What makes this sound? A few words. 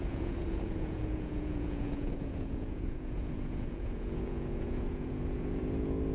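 motorcycle engine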